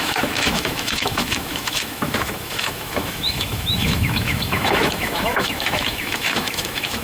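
Scattered, irregular knocks and clicks of a wooden cupola being pushed and balanced on a roof rail by hand, with a couple of short bird chirps about three and a half seconds in.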